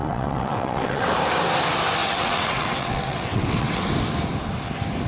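A car overtaking on a wet highway: the hiss of its tyres on the wet pavement swells over about two seconds and fades, over the steady road noise of the vehicle being driven.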